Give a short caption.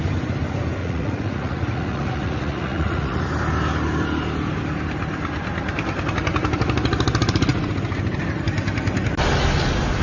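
Street traffic: motor vehicles and motorcycles running by in a steady mix of engine noise.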